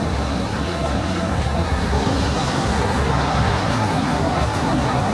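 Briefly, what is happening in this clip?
City street traffic: a steady rumble of passing vehicles.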